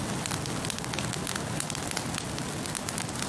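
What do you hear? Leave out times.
Wood fire crackling: many small pops and snaps at uneven intervals over a steady low rush of burning logs.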